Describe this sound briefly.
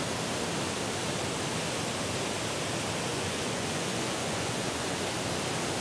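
Waterfall: water pouring over rock ledges into a churning pool, a steady rushing sound with no change.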